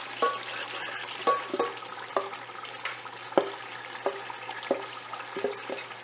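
Mixed dals and grains poured from a metal bowl into a pot of meat gravy, with a steady sizzle and about ten sharp, briefly ringing knocks of a wooden spoon against the metal bowl as the grains are pushed out.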